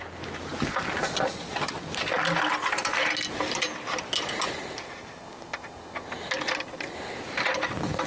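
Clicks and light metallic clatter from a folded metal camping table as its frame-locking pins are worked, in several short bouts with pauses between.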